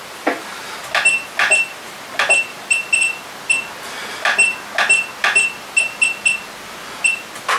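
Wanptek TPS605 bench power supply giving short, high beeps, each with a small click, as its front-panel knob and buttons are worked to set the voltage down from 30 V. There are about fifteen of them at an uneven pace.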